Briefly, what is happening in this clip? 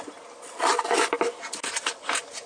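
Small wooden parts being hand-sanded with a flat sanding stick.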